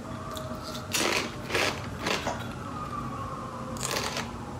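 Garlic pita chips being bitten and chewed close to the microphone: a handful of separate crisp crunches, clustered about a second in and again near the end.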